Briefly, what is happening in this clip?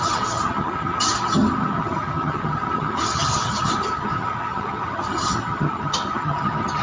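Raw eggs being beaten by hand in a small steel bowl: a utensil scrapes and clinks irregularly against the metal.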